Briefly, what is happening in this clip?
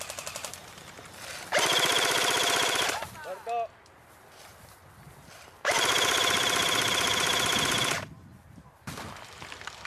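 Airsoft electric rifle firing full-auto bursts.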